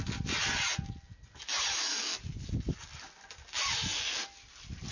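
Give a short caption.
Protective plastic film being ripped by hand off long white slats.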